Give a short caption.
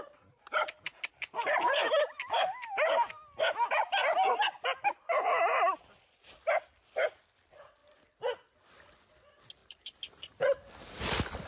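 Several dogs barking and snarling at one another as they squabble over a shared bowl of food, in short, sharp outbursts.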